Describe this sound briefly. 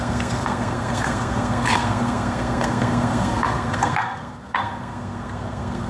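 Light, scattered clicks and taps of gloved hands handling the plastic pool-pump housing while seating a lubricated gasket, over a steady low hum.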